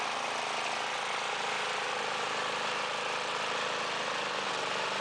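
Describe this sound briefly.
3.5 hp Briggs & Stratton engine on a 1991 Murray 20-inch push mower running at a steady speed.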